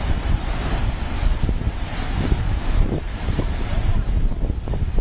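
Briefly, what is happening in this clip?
Sea surf surging into a rocky tidal pool, a loud, continuous rush of churning white water pouring over rock ledges, with wind buffeting the microphone.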